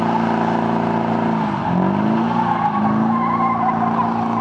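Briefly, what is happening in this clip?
Ford F-series pickup doing a long burnout.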